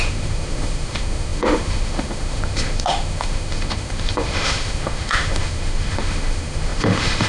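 A person eating soft tofu soup with a plastic spoon: quiet chewing, with a few scattered small clicks and mouth smacks.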